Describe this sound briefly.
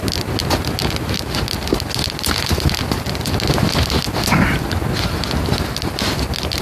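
Small fire of dry twigs and tinder crackling and popping as it catches and builds.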